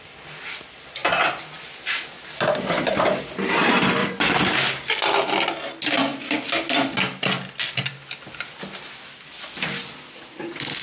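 Aluminium pressure cooker lid being fitted and turned shut on the pot, with a run of irregular metal clicks, knocks and scrapes.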